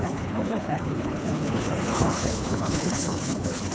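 Several people talking at once in the background of an outdoor group, over a steady low rumble and noise.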